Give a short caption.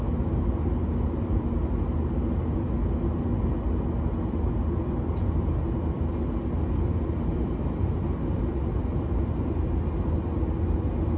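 Steady in-flight cabin noise of a Boeing 737-800 heard from a window seat: the constant drone of its CFM56 turbofan engines and rushing airflow, with a steady low hum running through it.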